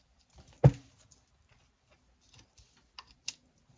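Cards and small objects being handled on a wooden desk. There is one sharp knock about a second in and a few faint clicks near the end.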